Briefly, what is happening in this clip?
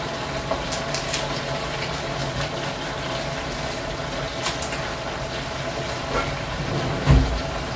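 Pork and vegetable stew frying in a pan with a steady sizzle while stock cubes are crumbled in and a wooden spoon stirs it. There are scattered sharp taps of the spoon against the pan.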